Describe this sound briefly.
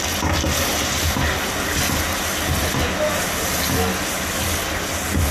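Sauce sizzling in a frying pan while lemon halves are squeezed in and stirred with a wooden spatula.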